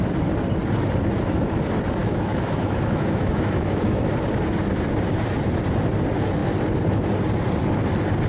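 Sportfishing boat underway: its engine running steadily under the rush of water and wind buffeting the microphone. The sound cuts out for an instant near the end, then carries on the same.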